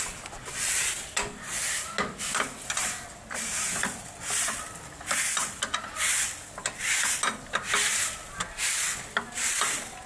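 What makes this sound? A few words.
hand tool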